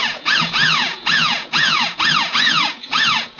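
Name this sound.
drill press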